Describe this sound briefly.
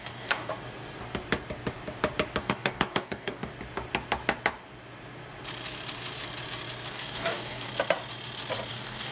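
Crepe-stall work sounds over a steady low hum.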